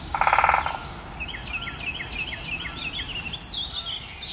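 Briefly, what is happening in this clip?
Several birds singing and chirping in repeated short phrases over a steady low background hum.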